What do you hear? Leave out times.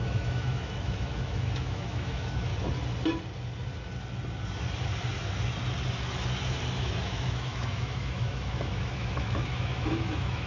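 Peppers, onions and pieces of meat frying and sizzling in a pan, over a steady low hum.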